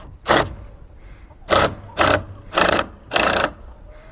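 Cordless drill driving screws into wooden boards: six short bursts of motor whirring, the first two about half a second apart, then four more in quick succession, each a little longer.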